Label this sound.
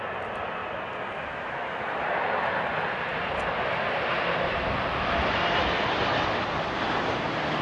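jet airliner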